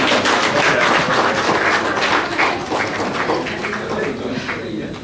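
Audience applauding, the clapping thinning out and fading away about four and a half seconds in.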